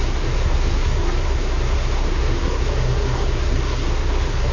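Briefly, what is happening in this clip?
Steady low rumble of a moving van's engine and road noise, heard from inside the passenger cabin.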